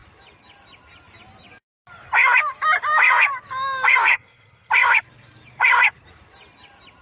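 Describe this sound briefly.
Quail calling in a repeated phrase.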